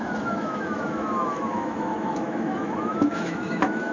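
Emergency vehicle siren wailing, its pitch sliding slowly down and then climbing back up, over a steady background hum. A couple of sharp clicks come at the start and near the end.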